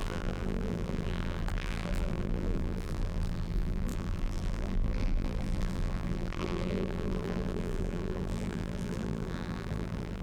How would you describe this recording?
inside sonic ambiance, red written words ”silencio!” define visitors view